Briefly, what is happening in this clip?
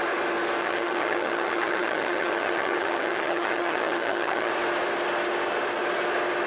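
Double-decker bus engine and drivetrain heard from inside the bus while it runs at a steady speed. The running noise stays even throughout, with a constant whine over it.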